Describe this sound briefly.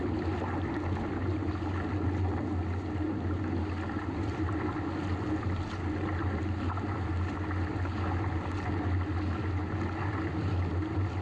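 Water rushing and splashing along the hull of an NK Nitro 600 kayak as it rides a motorboat's wake, over the steady low hum of the motorboat's engine running just ahead.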